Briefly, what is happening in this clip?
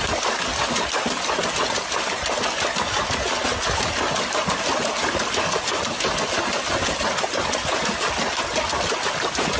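A dog splashing hard in a plastic tub of water, pawing the surface in a fast, continuous churn of splashes.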